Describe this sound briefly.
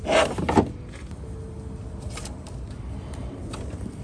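Close handling of automotive wiring and a blue tap-splice connector.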